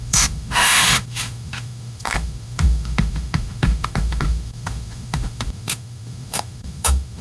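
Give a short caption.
Small scissors cutting through a paper card.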